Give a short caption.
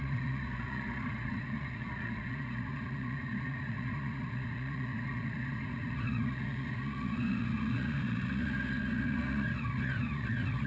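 Motorcycle engine heard from onboard at low road speed, with a few short throttle blips.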